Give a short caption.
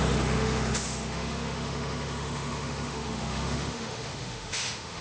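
Diesel dump trucks running while their raised beds tip soil and rocks, with stones knocking and clattering as the load slides off.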